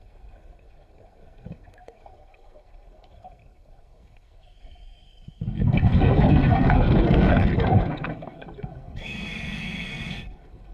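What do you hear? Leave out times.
Scuba diver breathing through an open-circuit regulator underwater.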